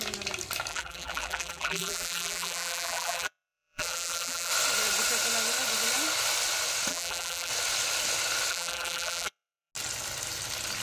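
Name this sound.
frying food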